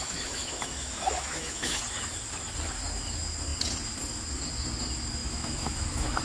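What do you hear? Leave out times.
Steady, high-pitched chorus of night insects.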